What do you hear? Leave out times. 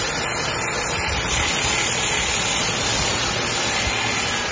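Handheld electric grinder with a sanding disc running against the sheet-metal refrigerator door, abrading off paint and rust with a steady grinding hiss.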